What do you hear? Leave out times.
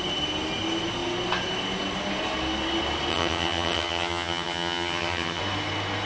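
South Western Railway train running through the station, its motor tones rising slowly in pitch as it gathers speed, over a steady high whine and the noise of the wheels on the rails.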